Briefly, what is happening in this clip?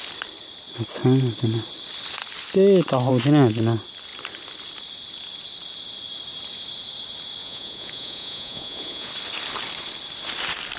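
Night insects trilling steadily on one high, unbroken pitch.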